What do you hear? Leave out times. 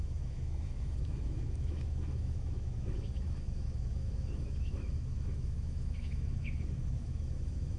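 Steady low outdoor rumble.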